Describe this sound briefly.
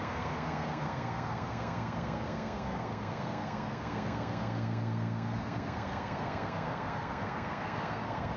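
Jet airliner noise on the runway.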